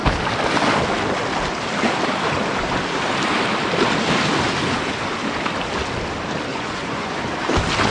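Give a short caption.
Fast, choppy river water rushing around a canoe, with wind buffeting the microphone. A few dull thumps break through.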